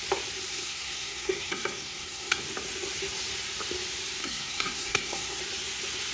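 Onion, carrot and celery pieces sizzling as they brown in hot olive oil in a stainless steel pot, stirred with a wooden spoon, with irregular light knocks and scrapes of the spoon against the pot.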